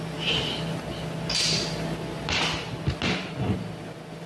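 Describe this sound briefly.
A few light clicks and taps from a metal aari hook needle picking beads out of a plastic lid and working through the taut embroidery fabric.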